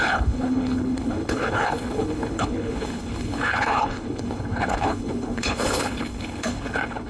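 A utensil stirring and scraping in a pan of turkey sausage and tomato sauce, with a faint sizzle and a few sharp clicks of the utensil against the pan.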